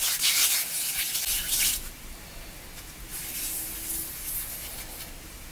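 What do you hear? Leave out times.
Blocks of dyed gym chalk crumbled and rubbed by hand.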